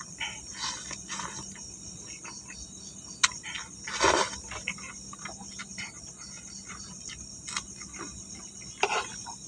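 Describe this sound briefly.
A person eating instant noodles: scattered short slurps and mouth clicks.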